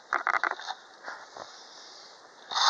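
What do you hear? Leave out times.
Clockwork spring motor of a Marx wind-up toy tank whirring as it unwinds.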